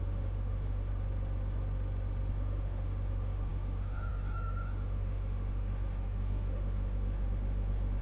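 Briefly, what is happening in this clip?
Audi RS5 Sportback's 2.9-litre twin-turbo V6 idling steadily, with no revving.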